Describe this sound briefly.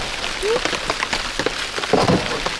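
Rain pattering on a tarp awning, a steady hiss dotted with many small drop hits.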